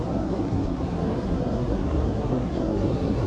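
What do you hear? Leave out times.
Steady rushing noise of wind buffeting the microphone, with flowing river water underneath, even throughout.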